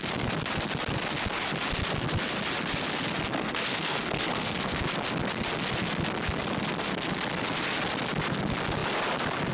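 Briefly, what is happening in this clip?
Loud, steady wind buffeting the microphone while riding in an open hot rod at road speed, with the hot rod's engine running underneath.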